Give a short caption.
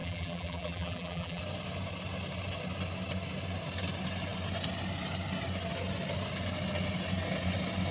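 Kubota rice combine harvester running steadily while cutting rice, its diesel engine and threshing machinery making a constant drone.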